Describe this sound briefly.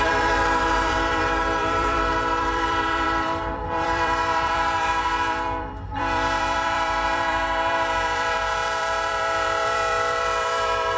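Diesel freight locomotive's air horn sounding the grade-crossing signal, long, long, short, long, over the low rumble of the train.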